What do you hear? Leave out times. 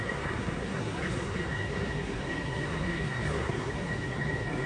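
Router spindle on a six-axis robotic trim router running as it trims a part, giving a steady high whine over loud, even machine noise.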